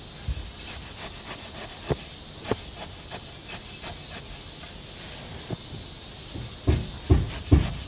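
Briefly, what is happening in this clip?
Dry mortar mix of sand and cement being worked by hand in a plastic tub: a tool scraping and rubbing through the gritty mix with scattered scrapes and clicks.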